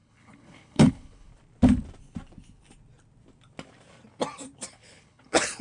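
A man coughing in fits of hard laughter, in short separate bursts. The two loudest come about one and two seconds in, with smaller ones near the end.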